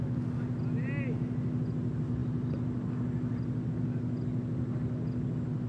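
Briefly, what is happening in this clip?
A steady low mechanical hum throughout.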